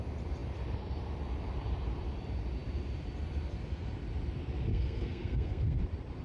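Distant jet airliner on approach, its engines a steady rumbling roar. A few louder low bumps about five and a half seconds in.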